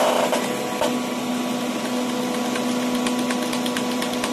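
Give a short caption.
A computer keyboard key, the Delete key, tapped repeatedly during the PC's boot to enter the BIOS setup.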